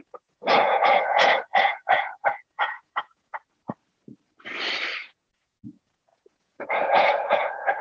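A man breathing hard through the mouth while shaking his body loosely: a loud burst of quick, forceful exhales about half a second in that falls into a fading run of short puffs about three a second, then one long breath, then another burst of breathing near the end.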